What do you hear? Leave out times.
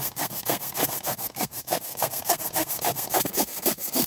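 Folding hand saw cutting through a wooden pole in quick, steady back-and-forth strokes.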